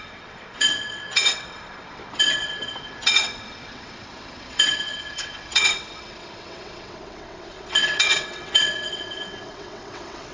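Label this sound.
crossing bell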